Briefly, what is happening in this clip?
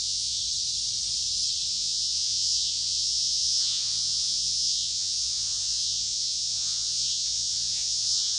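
A dense chorus of cicadas buzzing in a steady, high-pitched drone.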